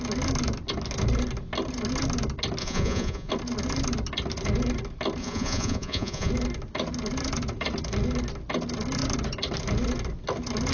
Bivilliers (Orne)
Église St-Pierre
La volée manuelle - mécanisme seul